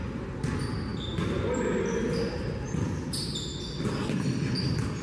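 A basketball bouncing on a hardwood gym floor, with sneakers squeaking in short high chirps and players' voices calling out, all echoing in a large gym.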